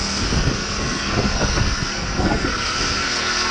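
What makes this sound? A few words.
scrub brush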